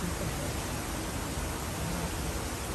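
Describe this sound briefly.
Ornamental fountain's vertical water jets falling back into the basin: a steady, even rush of splashing water.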